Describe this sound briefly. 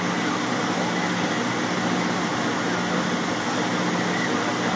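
Truck engine idling: a steady low hum under a constant hiss, heard from inside a truck cab.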